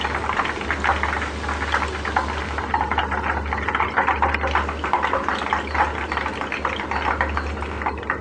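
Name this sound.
frying oil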